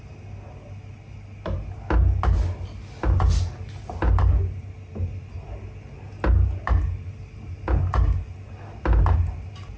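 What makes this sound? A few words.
wooden spoon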